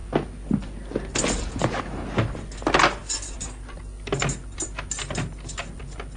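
Clicks and clatter of a corded telephone being picked up and dialled: irregular clusters of short, sharp clicks, the loudest about three seconds in.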